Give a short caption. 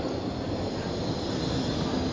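A tram rolling along street tracks: a steady rumble that slowly grows louder.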